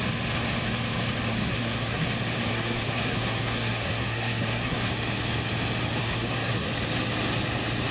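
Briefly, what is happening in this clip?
John Deere 9860 STS combine's diesel engine and threshing machinery running steadily under load while it harvests soybeans with a flex draper header.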